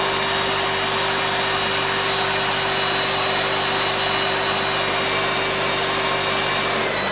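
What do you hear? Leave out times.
Magnetic drill press motor running steadily with a high whine while drilling into a steel beam.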